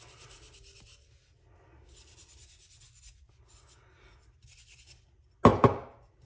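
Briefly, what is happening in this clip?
Small hand wire brush scrubbing rust off a steel tool part in spells of rapid strokes, with four sharp knocks.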